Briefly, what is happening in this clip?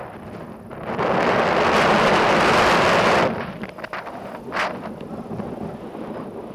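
Strong wind rushing and buffeting over a handheld action camera's microphone as a tandem paraglider flies.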